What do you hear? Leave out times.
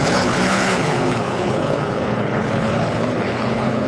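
Racing motorcycle engines running hard.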